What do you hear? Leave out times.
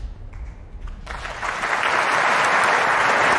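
A brief hush.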